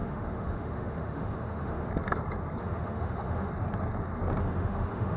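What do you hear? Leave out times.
Riding a bicycle on a city street: steady tyre and road noise with rattles and occasional sharp knocks from bumps.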